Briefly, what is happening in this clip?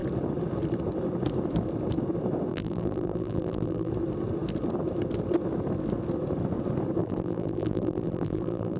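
Rolling noise of a bicycle on a concrete road, picked up by a camera mounted on the bike: a steady rushing hum with frequent small clicks and rattles.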